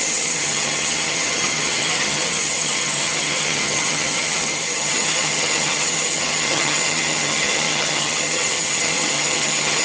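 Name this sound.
orbital sander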